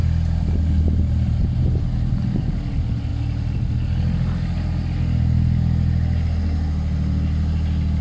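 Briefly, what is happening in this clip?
Thwaites site dumper's diesel engine running as the dumper drives along.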